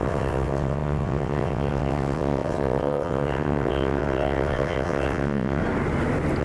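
Steady, loud low rumble of background noise, with faint indistinct voices in the background.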